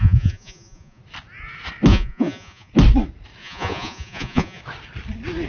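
Two loud whack-like hits of a mock fight's blows, about two and three seconds in, about a second apart, with smaller knocks and scuffs between.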